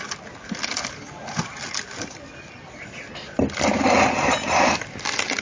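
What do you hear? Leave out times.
Light rustling and small ticks of a plastic sheet as a rice papad is pressed flat under a round pressing board.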